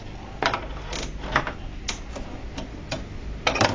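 Irregular small clicks and soft ticks from hand-threading a sewing machine's top thread through its plastic guides and tension, about nine in all, with two louder clicks close together near the end.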